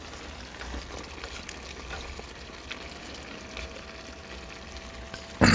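Sukiyaki simmering faintly in a cast iron skillet just turned down to low heat, a soft sizzle with small pops. A brief louder noise comes right at the end.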